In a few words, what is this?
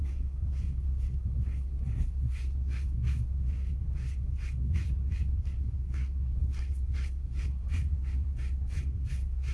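razor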